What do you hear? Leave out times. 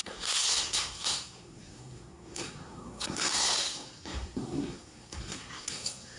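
Close-up eating sounds: a crisp white cracker (kerupuk) crunched in several loud bursts of biting and chewing, mixed with noodle slurps.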